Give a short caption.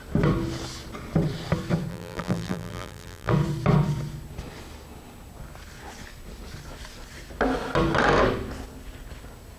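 Damp paper towel rubbing over a fiberglass rocket airframe and its fins to wipe off sanding dust. Scattered soft knocks come as the tube is moved about on the table.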